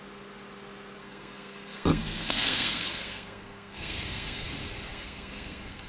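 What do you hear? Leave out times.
Steady low electrical hum.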